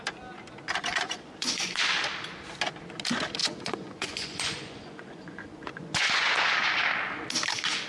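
A Browning T-Bolt straight-pull .22 rimfire rifle, fitted with a Wildcat moderator, firing with short muffled cracks. Its bolt clicks as it is pulled back and pushed forward between shots. Louder gunshots with a long rolling echo come about one and a half seconds in and again past the middle.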